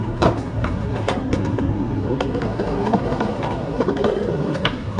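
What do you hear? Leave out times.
Skateboard wheels rolling on concrete, broken by sharp cracks of the board's tail popping and the deck and wheels slapping down.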